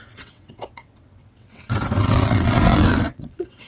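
Craft knife and hands handling corrugated cardboard: a steady scraping rub about two seconds in, lasting about a second and a half, then a short tick near the end as the blade meets the steel ruler.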